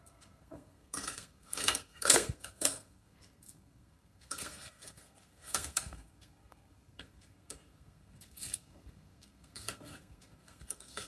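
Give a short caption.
Stainless steel steamer plates clinking and knocking against the metal frame of a multi-tier steamer stand as they are stacked onto it, in irregular short clatters with quiet gaps between.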